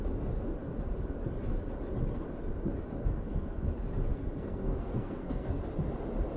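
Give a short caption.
R62A subway car pulling out and accelerating.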